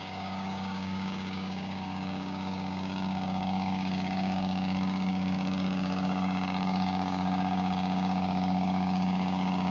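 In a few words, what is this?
vehicle engine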